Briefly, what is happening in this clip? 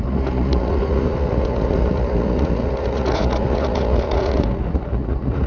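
Kymco Racing S scooter's single-cylinder engine running hard at high revs, held steady for long stretches and falling away and climbing back again several times, over steady wind and road rush.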